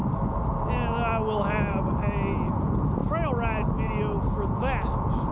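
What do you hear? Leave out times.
Steady wind and road rush on a helmet-mounted camera as an e-bike rolls along a paved road. An indistinct voice-like sound comes and goes over it.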